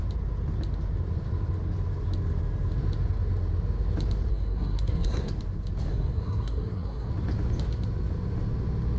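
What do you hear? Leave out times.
Scania N230UD double-decker bus running along in town traffic, heard from inside the passenger saloon: its five-cylinder diesel engine gives a steady low rumble, with short rattles and clicks from the bodywork now and then.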